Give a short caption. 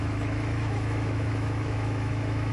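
Quad bike engine running steadily with a low hum.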